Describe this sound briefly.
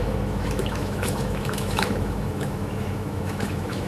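Shallow river water trickling and dripping.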